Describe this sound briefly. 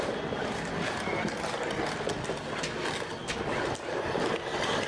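Hard plastic toy truck wheels rolling and rattling over rough concrete, a continuous gritty rumble full of small clicks and knocks.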